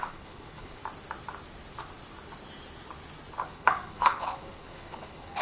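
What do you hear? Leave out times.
Fingers squishing and scraping through a thick cornstarch-and-water mix (oobleck) in a plastic bowl, in short, soft, irregular strokes.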